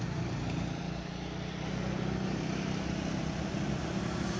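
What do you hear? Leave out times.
Road roller's diesel engine running steadily.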